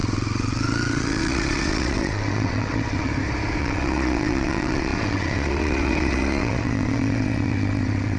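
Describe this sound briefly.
Single-cylinder four-stroke Honda trail bike engine heard onboard, its pitch rising and falling repeatedly as the throttle opens and closes.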